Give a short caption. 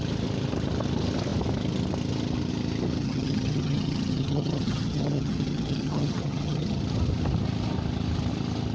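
Engine of a motorized outrigger boat (bangka) running steadily under way, with water rushing and splashing along the hull.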